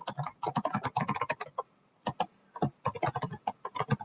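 Typing on a computer keyboard: quick runs of keystrokes, a brief pause about halfway through, then more keystrokes.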